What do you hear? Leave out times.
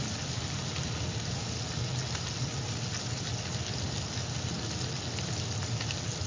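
Pork belly pieces and garlic sizzling and crackling in hot oil in a non-stick wok.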